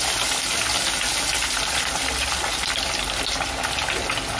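A very large breaded coxinha deep-frying in hot oil: a steady sizzle dotted with many small crackles and pops.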